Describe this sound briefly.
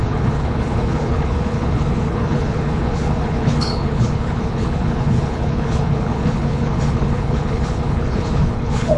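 Inside a TTC city transit bus as it drives: a steady low engine and road rumble, with scattered clicks and rattles.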